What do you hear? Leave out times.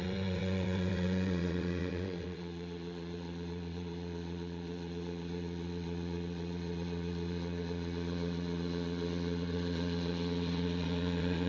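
Ventrac compact tractor engine running steadily while its HB580 power broom's rotating brush sweeps.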